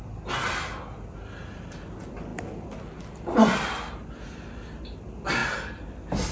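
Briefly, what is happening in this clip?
A woman's forceful breathing during dumbbell deadlift reps.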